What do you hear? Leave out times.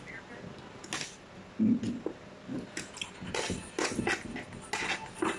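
Forks and spoons clicking and scraping against plates, with chewing.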